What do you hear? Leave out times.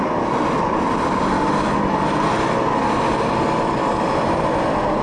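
Off-road engines running loud and steady, the revs rising and falling as a small 4x4 SUV climbs a loose dirt slope, with dirt-bike engines running close by.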